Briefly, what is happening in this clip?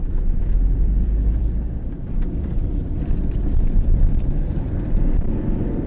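Car engine and road rumble heard from inside the cabin while driving, the engine note shifting in pitch several times as the car speeds up and slows.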